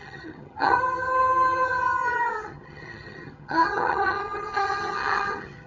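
A woman in labour moaning with the pain: two long, held "aah" cries of about two seconds each, about half a second in and again about three and a half seconds in, with quiet breaths between.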